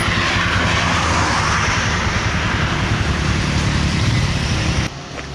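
Motorcycle engine running with a dense low pulse under rushing wind noise, which cuts off abruptly about five seconds in, leaving a quieter engine running on.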